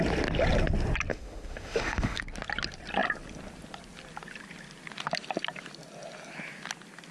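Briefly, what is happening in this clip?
Water gurgling and sloshing around a camera held underwater while snorkeling.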